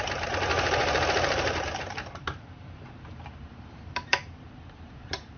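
Montgomery Ward J1460 sewing machine running fast, sewing a straight stitch with a steady stitching rhythm, then slowing and stopping a little over one and a half seconds in. It is followed by a few sharp clicks as the stitch-length knob is handled.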